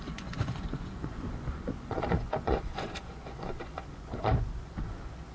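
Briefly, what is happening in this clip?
Glove box of a Mitsubishi Lancer Evolution being opened and rummaged through.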